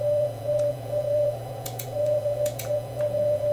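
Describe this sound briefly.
Morse code (CW) on an Icom IC-7610 transceiver.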